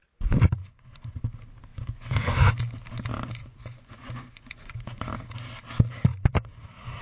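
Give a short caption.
Handling noise of a wearable camera, with irregular knocks, clicks and rubbing scrapes as it is moved and carried. A steady low hum runs underneath.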